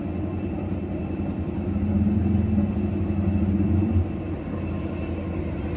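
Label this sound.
diesel locomotive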